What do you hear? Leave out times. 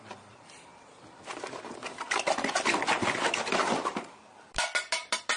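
Dog barking.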